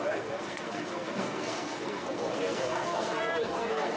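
People talking, several voices overlapping in a general chatter.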